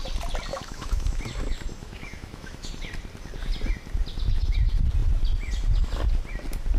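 Water in a shallow stream sloshing around hands handling a plastic water pipe, under short bird chirps repeated every half second or so. A low rumble swells in the second half.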